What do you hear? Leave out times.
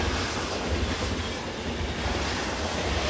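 A train running on rails.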